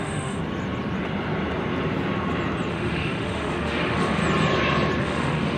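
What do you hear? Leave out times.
Engine drone of a passing aircraft.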